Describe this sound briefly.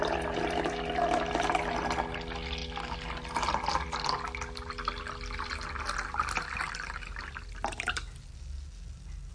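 Milk pouring from a carton into a drinking glass.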